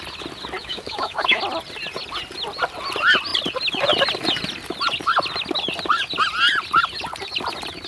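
A flock of chickens feeding: chicks peep shrilly and rapidly without pause, hens give several lower clucking calls in the middle, and beaks tap as they peck at the feed.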